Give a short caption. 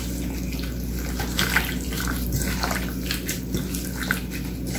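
Gloved hand kneading and turning chunks of raw beef in a wet marinade in a stainless steel bowl: faint, irregular wet squelches and soft clicks.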